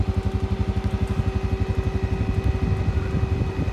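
2015 Honda Rubicon ATV's single-cylinder engine running steadily at low speed, an even putter of about ten beats a second.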